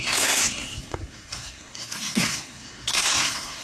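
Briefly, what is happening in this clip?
Masonry work on stone and mortar: intermittent short scrapes and sharp clinks.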